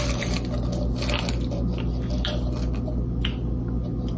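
A plastic vitamin bottle being handled and its cap opened: a few light clicks and taps, over a steady low hum.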